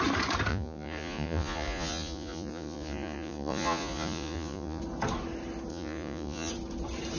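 Spatula scraping and scooping hash browns across a stovetop griddle: a louder scrape about half a second in, then soft scrapes and light taps.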